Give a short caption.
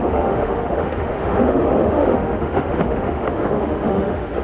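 Wind buffeting the microphone of a camera carried in paragliding flight: a loud, steady rush of air with a low, uneven rumble.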